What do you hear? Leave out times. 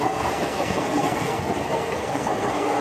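WDP4D diesel-electric locomotive, with its 16-cylinder EMD two-stroke engine, passing at high speed.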